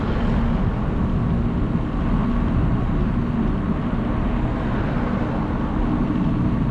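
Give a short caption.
Street traffic.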